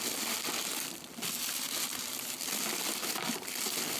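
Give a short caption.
Clear plastic flower sleeves crinkling and rustling as wrapped hydrangea bunches are handled and laid into a cardboard box, in uneven bursts.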